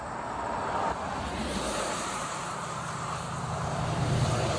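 A motor vehicle passing on a road: engine hum and tyre noise swell, loudest a little past three and a half seconds in, then start to fade.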